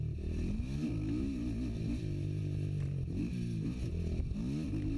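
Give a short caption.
Suzuki LT-R450 quad's single-cylinder four-stroke engine revving hard and easing off again and again as it is ridden over a dirt motocross track, the pitch rising and falling with the throttle and gear changes.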